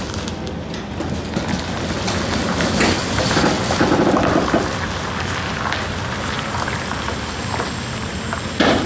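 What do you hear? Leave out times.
Tractor-trailer backing through a tight turn, the trailer's tandem tires scrubbing sideways on the pavement.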